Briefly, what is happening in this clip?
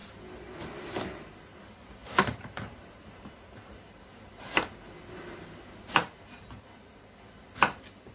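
Tap water running into a stainless steel bowl in a steel sink, with a few knocks as leaves and an eggplant are rinsed.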